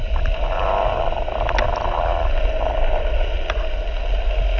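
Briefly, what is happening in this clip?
Muffled underwater sound picked up by a camera held below the surface: a steady low rumble with a few sharp clicks.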